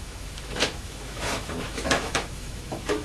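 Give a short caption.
Irregular light clicks and knocks, about a dozen, of hands picking up hand tools and handling wire leads on a workbench.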